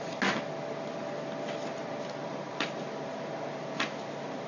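Hand tools and parts handled on a tabletop: one sharp knock less than half a second in, then two fainter clicks, over a faint steady hum.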